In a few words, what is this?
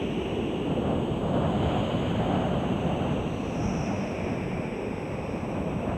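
wind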